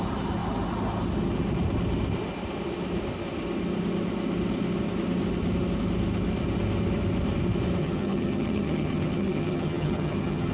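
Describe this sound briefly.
The diesel engine of a Ford F750 digger-derrick truck runs steadily while the Terex Commander 4047 boom is being worked.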